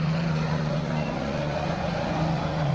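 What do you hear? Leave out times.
Dodge Ram pickup's Cummins diesel engine running with a steady drone, with faint crowd voices in the background.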